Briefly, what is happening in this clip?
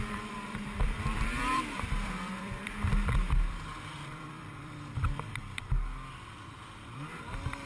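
Snowmobile engine running under throttle on the sled being ridden.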